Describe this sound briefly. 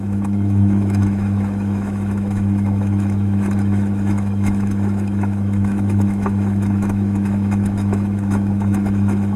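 Beko washing machine tumbling a full, wet load during heating on a 90 °C wash, heard from inside the detergent drawer: a steady low motor hum over the slosh of laundry and water.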